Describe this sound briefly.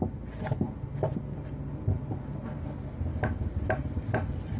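A kitchen knife slicing a head of cabbage into thin shreds on a wooden cutting board.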